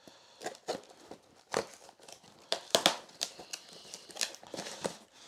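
A small cardboard box being opened by hand: packing tape slit with a small blade, then the tape and flaps torn and pulled back, giving irregular rustling, scraping and tearing with the sharpest snap about three seconds in.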